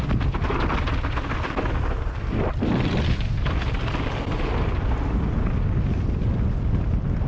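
Heavy wind buffeting on the microphone over a steady low rumble, with many short clattering knocks and rattles, as from a mountain bike ridden fast down a rough trail.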